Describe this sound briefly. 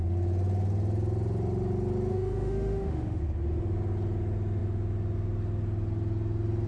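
A 1969 AMC Javelin SST's 390 V8 pulling through the gears of its four-speed manual, heard from inside the cabin.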